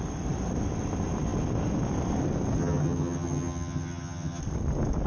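Royal Enfield motorcycle engine running steadily while riding a rough gravel track, recorded on a helmet-mounted camera with wind rumbling on the microphone.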